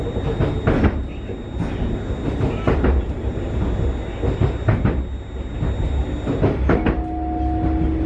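Inside a Newag 19WE electric multiple unit under way: a steady low rumble with occasional sharp knocks. Near the end a steady two-note tone sounds for about two seconds.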